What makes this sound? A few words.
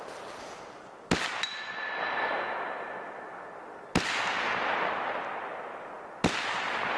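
gunshot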